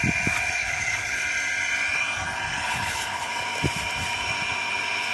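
Small engine driving a water pump, running steadily. A few dull thumps sound over it.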